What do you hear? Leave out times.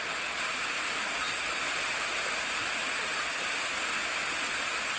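Flowing water rippling and rushing steadily, a continuous stream sound.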